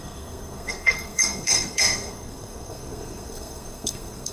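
Metal spoon clinking against a metal cooking pot: about five quick ringing clinks in just over a second, then two fainter ones.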